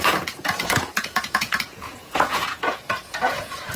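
A fork clicking and scraping against a plate while eating: a quick run of short, irregular clicks, the sharpest one just after the start.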